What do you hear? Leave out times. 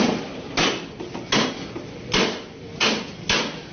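A hammer strikes the sheet-metal casing of a window air conditioner that is being broken apart.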